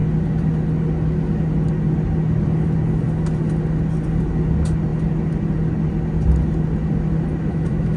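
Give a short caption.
Steady drone inside the cabin of an Airbus A321 sitting on the ground with its engines idling and cabin air running, with a strong constant low hum under it.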